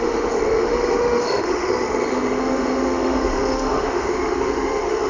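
Alexander ALX400 double-decker bus standing with its diesel engine idling: a steady low rumble with a hum that shifts to a lower pitch about one and a half seconds in.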